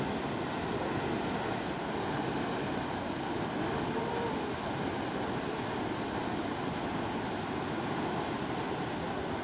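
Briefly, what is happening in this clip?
Kegon Falls, a nearly 100 m waterfall, plunging into its gorge.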